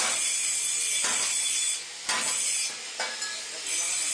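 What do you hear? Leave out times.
Power tool grinding against a surface.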